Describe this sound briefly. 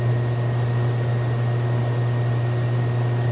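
Steady low hum with a faint high whine and hiss, unchanging throughout; no footsteps or other distinct sounds stand out.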